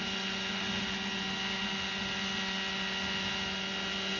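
Roban 600-size Hughes MD500 scale RC helicopter hovering, its rotors and drive giving a steady whine at the raised idle-up-one head speed.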